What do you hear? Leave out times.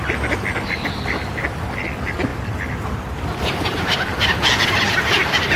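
Mallards quacking among the calls of black-headed gulls, a mixed flock of waterbirds crowding in to be fed.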